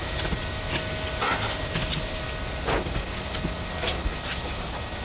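Roofing work sounds: scattered scrapes and knocks of tools and boots, about half a dozen, over steady background noise, with a faint even hum through the first few seconds.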